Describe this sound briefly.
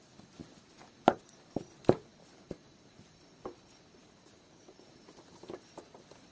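Irregular light clicks and knocks of small parts and tools being handled on a workbench, about a dozen in all.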